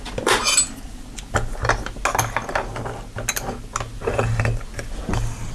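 Metal clinks and knocks as a Mauer euro profile lock cylinder is handled and clamped into a small bench vise, with one sharp clink about half a second in and scattered lighter taps after it.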